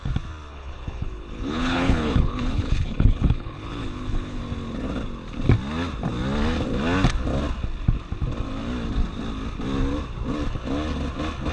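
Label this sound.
dirt bike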